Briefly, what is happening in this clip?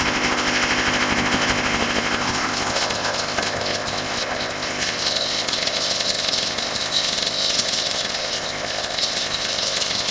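Pasquali 996E tractor engine running steadily under way on the road while towing a trailer loaded with gravel.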